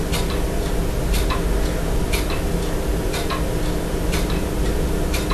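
Clock ticking steadily about once a second, each tick a sharp click followed closely by a weaker second click, over faint quiet room tone with a low steady hum.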